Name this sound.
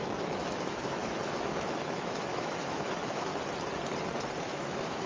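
water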